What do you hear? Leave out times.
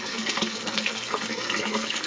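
Water splashing steadily into an indoor koi tank, a constant stream of fine splashes with a low steady hum under it.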